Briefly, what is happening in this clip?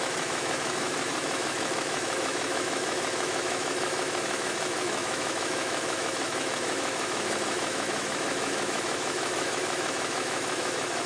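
2000 Audi A6's 2.8-litre V6 engine running steadily, with an even, unchanging engine note.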